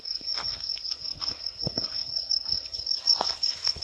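A cricket chirping: a steady run of evenly spaced high, short pulses, with a few scattered soft crackles beneath it.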